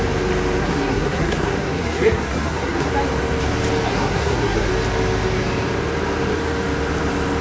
Büchenbach, Erlangen, Deutschland - street works - laying fibre optic calbes
Some soundclips i recorded the last days. I combined them to one bigger part with little breaks.
There are different sounds of road works while laying fiber optic cables into the ground. (sawing machine, little earth mover, drilling etc.)
Bayern, Deutschland, European Union, 4 June